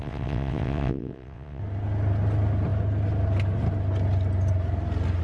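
Side-by-side utility vehicle's engine running while driving over a dirt road, heard from the open cab. About a second and a half in the sound dips briefly, then settles into a louder, steady drone with a faint higher whine over it and a few small clicks.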